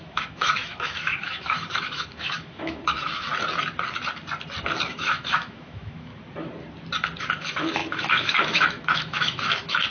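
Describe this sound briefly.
A metal spoon stirring fast in a bowl, scraping and clicking against it as PVA glue is mixed into slime. The scraping comes in busy spells with quieter stretches between.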